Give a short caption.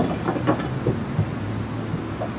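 Chorus of insects trilling steadily at several high pitches.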